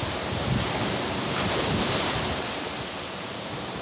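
Sea surf breaking and washing against a seawall, a steady rush with a louder surge about one and a half seconds in, and wind buffeting the microphone.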